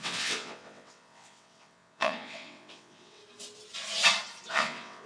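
Large aluminium and stainless-steel cooking pots clanking and scraping as they are handled. A sharp clang a little over one and a half seconds in leaves the metal ringing briefly, and two more clanks follow near the end.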